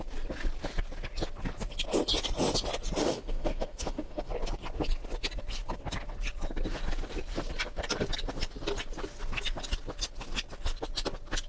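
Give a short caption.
Close-miked eating: chewing and mouth sounds from someone eating seafood and vermicelli, a dense stream of quick wet clicks and crackles.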